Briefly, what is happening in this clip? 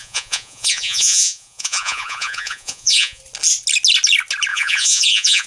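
Budgerigars warbling and chirping in fast, dense chatter.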